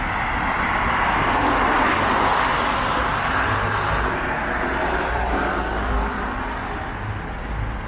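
Road traffic on the street alongside: a steady wash of tyre and engine noise that swells as a car passes about one and a half to two and a half seconds in.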